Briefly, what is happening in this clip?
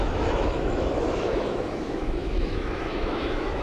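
Giant-scale RC L-39 Albatros jets with JetCat P-400 turbines flying past.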